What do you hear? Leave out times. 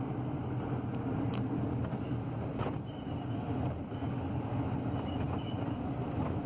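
Cab noise of a Ford Transit diesel van on the move: a steady engine hum with road noise, and a few light clicks now and then.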